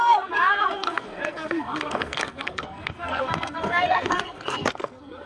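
Several voices calling and talking at once, with sharp knocks from the phone being handled; the loudest knock comes about four and a half seconds in.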